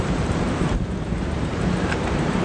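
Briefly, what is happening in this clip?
Steady city street traffic noise, with cars passing and a continuous low rumble.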